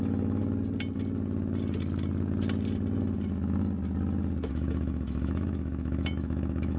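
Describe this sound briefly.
ATV engine running steadily, with scattered metal clatter and scrapes.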